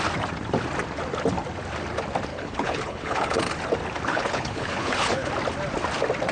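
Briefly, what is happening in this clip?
Water slapping and splashing irregularly against a small sailboat's hull, with wind buffeting the microphone.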